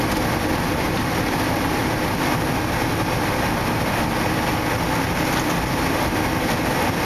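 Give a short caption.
Boeing 747 engines and airflow at takeoff power, heard inside the cabin: a loud, steady, deep rumble and rush through the takeoff roll and climb-out.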